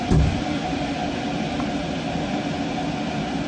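Steady hum of a running kitchen appliance, with one low thump about a third of a second in.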